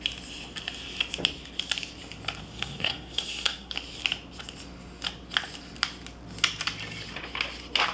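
Paper backing being peeled off transfer tape carrying a vinyl decal: an irregular crackling rustle with many small sharp clicks.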